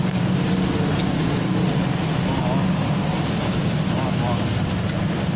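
Stick (arc) welding on thin steel sheet: the electrode's arc crackles and hisses steadily, with a low hum underneath.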